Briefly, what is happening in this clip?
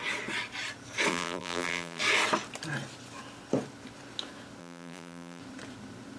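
The nozzle of a liquid glue bottle scrapes and rubs across cardstock in several quick strokes as glue is squeezed out in zigzag lines.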